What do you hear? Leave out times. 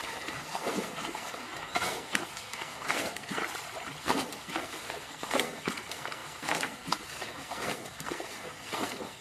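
Muddy water splashing and sloshing as a plastic bucket is dipped into a shallow paddy pool and its water thrown out, over and over, bailing the pool.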